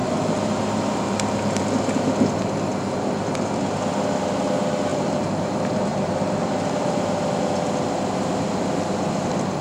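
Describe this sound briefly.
Steady road and engine noise inside the cabin of a vehicle cruising on a highway, with a faint steady hum.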